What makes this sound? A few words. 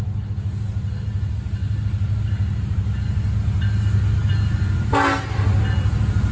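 train horn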